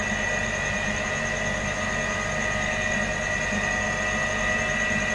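Steady electrical hum with a high-pitched whine over a background hiss. It cuts off abruptly near the end, leaving a fainter hiss.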